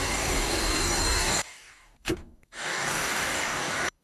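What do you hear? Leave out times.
Dyson V8 Animal cordless stick vacuum running: a steady motor whine over rushing air, in several stretches that cut off and restart abruptly.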